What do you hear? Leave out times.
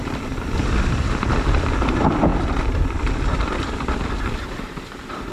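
Mountain bike rolling down a dirt trail: wind noise on the camera microphone over tyre and trail noise, swelling and easing with speed.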